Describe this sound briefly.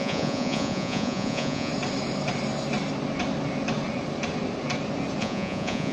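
JCB wheel loader's diesel engine running steadily.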